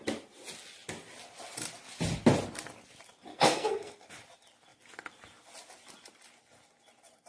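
A cat eating dry kibble from a plastic bowl, with scattered clicks and knocks. A heavy thump just under two and a half seconds in and a sharp knock about a second later are the loudest sounds.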